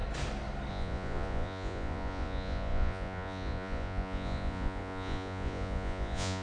rewriting 18 textual fragments, written at Karl Liebknecht Straße 11, Berlin, part of ”Sitting by the window, on a white chair. Karl Liebknecht Straße 11, Berlin”
window, typewriter, evening yard ambiance